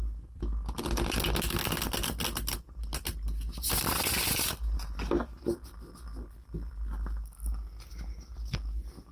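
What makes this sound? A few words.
playing cards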